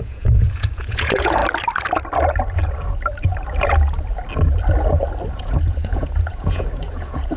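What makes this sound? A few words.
underwater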